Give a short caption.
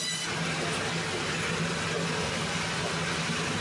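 Band saw running steadily while its blade cuts through rohu fish.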